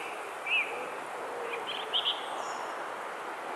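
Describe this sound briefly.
Black woodpeckers calling faintly during an antagonistic encounter between two females: short, sharp calls in irregular clusters throughout.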